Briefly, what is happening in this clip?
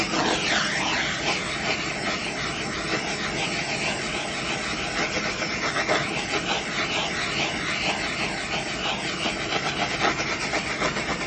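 A handheld torch hissing steadily, its flame passed over wet acrylic paint to bring silicone cells up to the surface.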